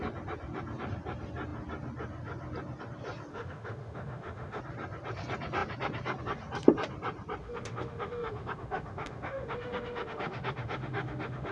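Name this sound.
dog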